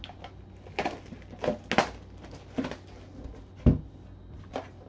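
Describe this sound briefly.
Clear plastic shrink wrap being peeled and crinkled off a cardboard trading-card box: a string of short, sharp crackles.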